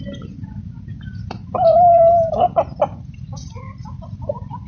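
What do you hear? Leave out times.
Chickens calling.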